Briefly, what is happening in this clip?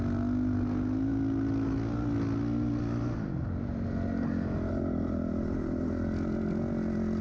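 Dirt bike engine running under throttle while riding.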